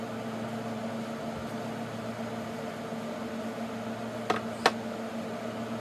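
Steady machine hum, like a small electric motor running. Two short sharp clicks come close together about two-thirds of the way through.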